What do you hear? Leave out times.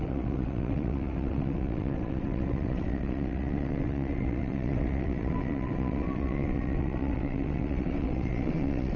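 Steady running noise inside a chopper-controlled JR 203 series electric commuter train motor car: a continuous rumble of wheels and traction motors on the track.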